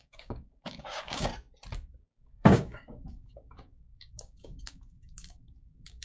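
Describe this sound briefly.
Trading-card packs and boxes being opened by hand: plastic wrapper crinkling and tearing in several spells, mixed with sharp clicks and taps of cardboard and cards being handled.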